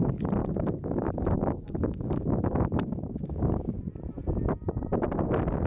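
Wind buffeting a handheld camera's microphone: a loud, gusty low rumble that swells and dips irregularly, with scattered small clicks.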